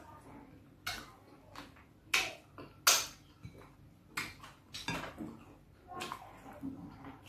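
Close-miked eating sounds: wet lip smacks and fingers being licked clean of soup, with fingers scraping the soup from a bowl. The sounds come as short, sharp, irregular smacks about once a second.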